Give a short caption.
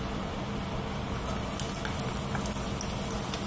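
Hot oil in a wok crackling faintly with scattered sharp pops.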